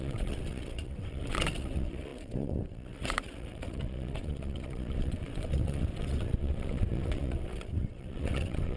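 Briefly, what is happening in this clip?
Mountain bike riding fast down a dirt forest trail: a steady low rumbling noise from the ride, broken several times by sharp clacks and rattles as the bike hits bumps.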